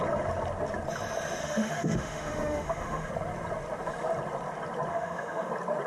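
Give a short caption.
Scuba diver's exhaled bubbles from a regulator, heard underwater through the camera housing.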